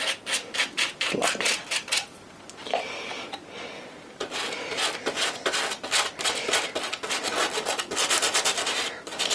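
A stiff, worn paintbrush scrubbing black poster paint onto masking tape in rapid short scratchy strokes. The strokes pause for about two seconds near the middle, broken by one sharp click, then resume.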